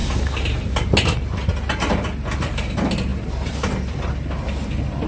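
Pigs shifting inside an aluminium livestock trailer, with sharp knocks and rattles of the metal walls, over a steady low hum.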